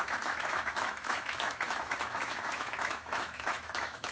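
A small audience of guests applauding: dense hand clapping that thins out near the end.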